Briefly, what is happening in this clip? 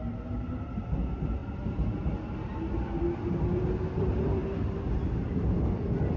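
Korail Line 1 electric multiple-unit train accelerating past.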